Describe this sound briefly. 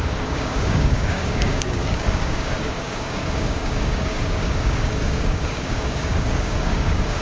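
Low, steady engine rumble from the yard tug coupled to the new subway car, with wind blowing across the microphone.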